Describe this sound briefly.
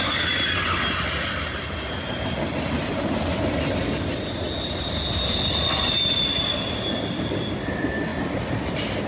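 Freight train of tank cars and boxcars rolling past on a curve: a steady rumble and clatter of wheels on rail. Several short, high-pitched wheel squeals come and go over it.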